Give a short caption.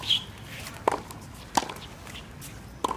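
Tennis practice rally: a tennis ball struck back and forth with rackets, a sharp pop at each stroke, seven in all, some louder than others.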